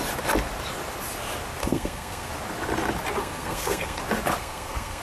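Knocks and thumps of a person climbing over a wooden railing and jumping down: four or five sharp knocks spread out, the loudest at the start.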